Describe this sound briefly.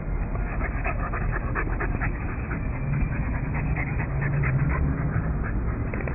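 A dog panting close to the microphone, with scattered short clicks and rustles throughout.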